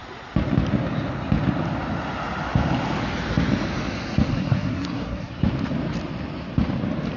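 Fireworks display: a run of sharp bangs, about one a second, starting under half a second in, with continuous noise between them.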